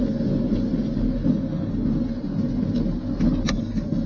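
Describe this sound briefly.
Mountain bike rolling over a rough dirt and gravel lane: a steady rumble of tyres and frame vibration picked up through a handlebar-mounted camera, with scattered sharp clicks from gravel and rattling parts.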